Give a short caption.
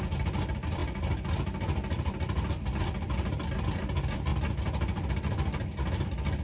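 1968 Chevelle drag car's V8 idling steadily, heard from beneath the front of the car, running after its first start in years of sitting.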